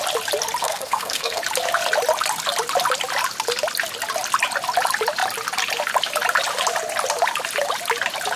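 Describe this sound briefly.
Water trickling and splashing steadily, without pause.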